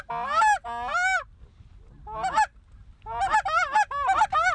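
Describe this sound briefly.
Specklebelly goose yodel calling.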